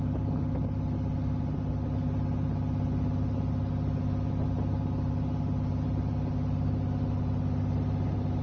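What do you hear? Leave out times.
Outrigger boat (bangka) engine running steadily under way, a loud, even drone that holds one pitch throughout.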